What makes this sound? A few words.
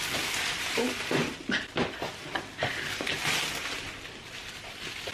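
plastic wrap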